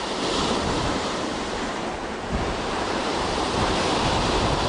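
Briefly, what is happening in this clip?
Sea waves washing on the shore.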